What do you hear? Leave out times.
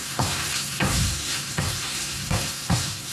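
Chopped onion and garlic sizzling in oil in a wok. A spatula clicks and scrapes against the pan as it stirs.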